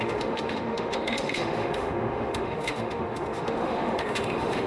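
Light clicks and taps of the hard plastic parts of a Transformers Earthrise Snapdragon figure being handled and pegged into place, with one sharper click about one and a half seconds in, over a steady background hiss.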